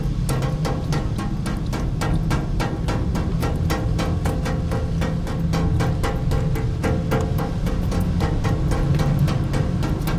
Slomškov trg, Maribor - fountain, wind on water
minimalistic fountain with one water stream
Maribor, Slovenia, 8 October 2014